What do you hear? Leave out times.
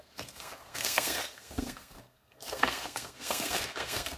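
A shipping package being torn open and its packaging handled: irregular rustling, crinkling and tearing with scattered sharp clicks and knocks.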